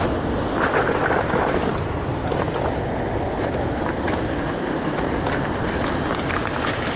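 Steady rush of water pouring over a spillway dam, with a few brief scuffs about a half to one and a half seconds in.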